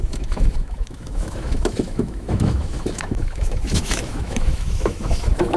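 Wind buffeting the microphone in a low rumble, with scattered sharp knocks and clatter on an aluminium jon boat. A short steady tone comes in near the end.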